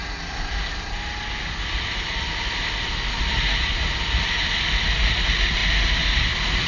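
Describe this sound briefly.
Go-kart engine running at race speed, its pitch rising and falling slowly, with brief drops in level a few times, as when easing off for corners.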